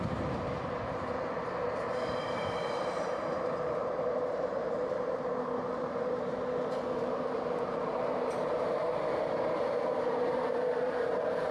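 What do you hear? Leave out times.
Class 91 electric locomotive moving slowly alongside with a steady electric hum.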